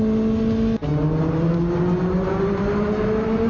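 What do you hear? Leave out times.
Kawasaki ZX6R's 636 cc inline-four running at high revs through an aftermarket exhaust.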